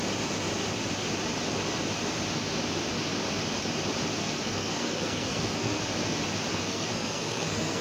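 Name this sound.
printing press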